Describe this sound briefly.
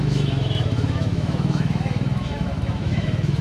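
Busy street ambience in a crowded market lane: passersby talking and motor vehicles running over a steady low rumble.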